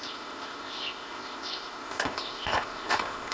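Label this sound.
outdoor ambience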